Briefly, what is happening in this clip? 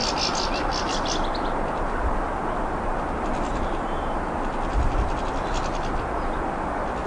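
Goldfinches twittering.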